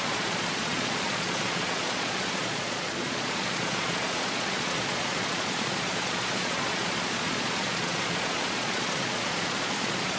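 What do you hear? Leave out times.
Steady rush and splash of water falling from a small artificial waterfall onto stones and into a pool.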